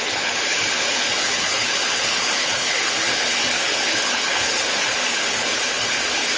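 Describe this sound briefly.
Handheld hair dryer blowing steadily, heating a headlight's sealant to soften it.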